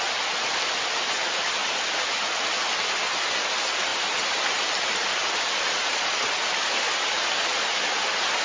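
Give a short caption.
Steady rain falling on wet pavement, an even hiss.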